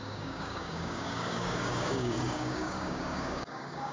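A motor vehicle passing, its noise building to a peak midway and easing off over a steady low hum, then cut off abruptly near the end.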